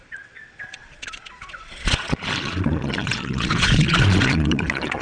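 A plunge into a swimming pool about one and a half seconds in, then loud underwater bubbling and rushing water heard through a submerged action camera.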